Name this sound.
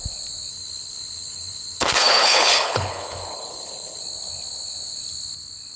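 pistol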